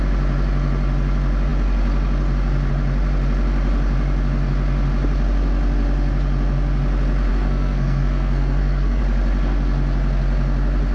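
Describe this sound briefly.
Caterpillar D5K crawler dozer's diesel engine running steadily, heard from inside the cab.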